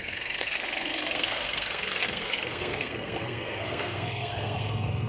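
Road traffic passing close by: a car drives away with tyre and engine noise, then a small goods truck's engine rumbles low and steady as the truck pulls past about four seconds in.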